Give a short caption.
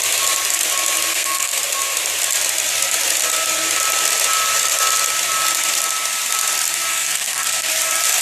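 An N-gauge KATO E531 series model train running on its track: the electric motor's steady whine, with a high hiss from the wheels on the rails.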